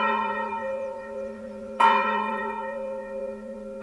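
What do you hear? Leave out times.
A single swinging church bell, bell 2, tuned to A-sharp (Ais1), rung on its own.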